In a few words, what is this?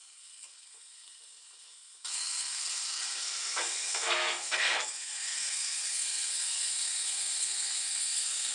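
power tool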